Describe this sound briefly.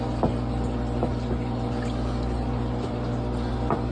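Rocks knocking against each other as they are set into a water-filled plastic kiddie pool.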